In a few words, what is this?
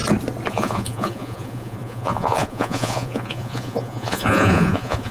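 chewing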